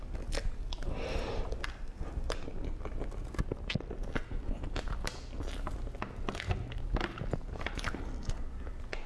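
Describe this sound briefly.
Close-miked mouth sounds of eating a soft, creamy layered crepe cake: wet chewing and lip smacks with many small clicks, and a few louder bursts along the way.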